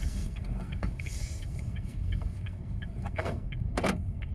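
A car's indicator relay ticks steadily, about three ticks a second, inside the cabin, over the low hum of the idling engine. There is a sharp click about four seconds in.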